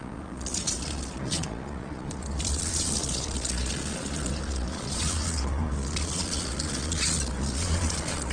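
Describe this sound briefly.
Hands squishing and poking slime, making sticky, wet pops and crackling clicks.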